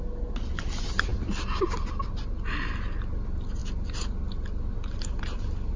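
Shiba Inu's mouth close to the microphone, licking at a hand, with short wet clicks and brief rustling bursts, over the steady low rumble of a car cabin.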